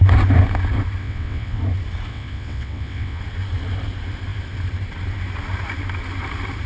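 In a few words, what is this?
skiing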